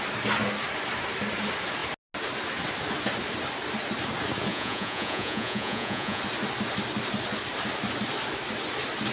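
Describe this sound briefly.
Steady rain. A few clinks of dishes being washed in basins can be heard.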